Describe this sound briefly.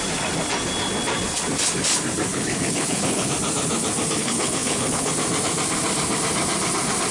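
Steam locomotive whistles: one long chord blast.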